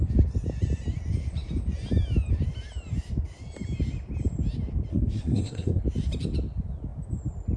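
Wild birds calling up in the tree canopy: a run of rising and falling calls in the first half, and short, thin high notes repeating now and then. Low rumbling noise on the microphone runs underneath.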